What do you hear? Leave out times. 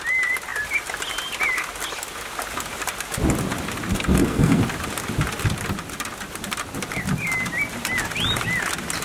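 Steady rain falling through a pine forest.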